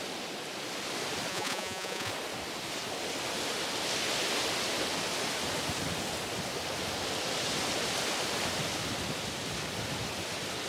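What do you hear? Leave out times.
Wind-driven waves breaking and washing onto a rocky lakeshore.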